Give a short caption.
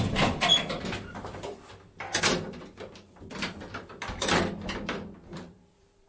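Elevator sounds: a busy string of knocks, clunks and rattles from the car and its sliding doors.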